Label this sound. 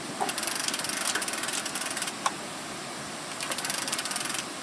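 fishing reel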